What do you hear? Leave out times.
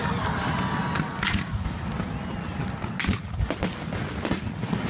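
Fireworks display going off: a rapid string of sharp bangs and crackles.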